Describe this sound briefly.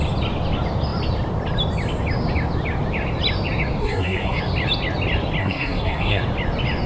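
Many small birds chirping and chattering in fast runs of short notes, over a steady low background rumble.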